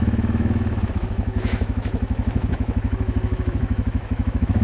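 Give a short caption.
Yamaha single-cylinder ATV engine running at low revs.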